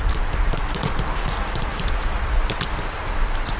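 Footballs being kicked and passed on a grass pitch: a scatter of sharp, irregular thuds, the loudest about half a second in, over a steady low rumble.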